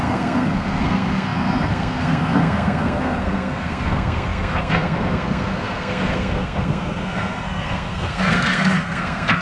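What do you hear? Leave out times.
John Deere 7610 tractor's six-cylinder diesel engine running steadily while clearing snow with its front bucket.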